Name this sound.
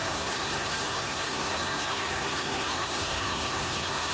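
belt grinder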